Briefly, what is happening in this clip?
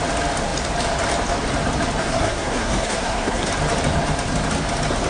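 Steady rain on a window mixed with the continuous running noise of a rail carriage interior, with a constant hum.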